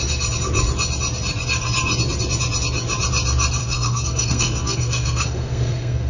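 Fingertips rubbing paint back and forth over the textured coating of a stainless steel tumbler, giving a faint, rapid rasping that stops about five seconds in.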